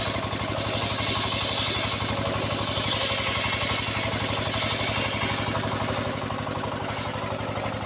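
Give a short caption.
Engine-driven homemade circular sawbench running steadily, its large blade ripping lengthwise through a teak log.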